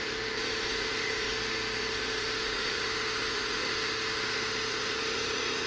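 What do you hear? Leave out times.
PWM controller switching its load at about 2 kHz: a steady high-pitched whine over a constant hum, holding the same pitch.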